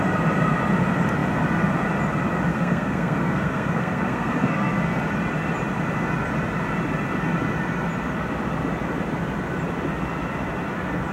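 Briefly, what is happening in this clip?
Siemens Vectron electric locomotive running across a rail bridge: a steady rolling rumble with a high, steady whine and its overtones.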